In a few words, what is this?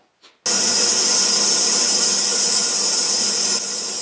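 band saw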